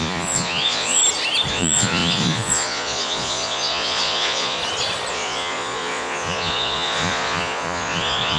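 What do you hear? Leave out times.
Wild birds singing and calling: many quick high notes and rapid trills.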